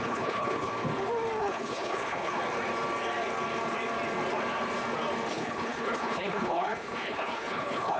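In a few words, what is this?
lift motor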